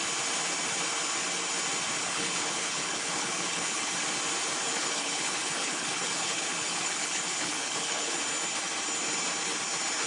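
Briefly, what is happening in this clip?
Toolpost milling and grinding spindle on a lathe, its small high-speed motor running steadily with a high whine.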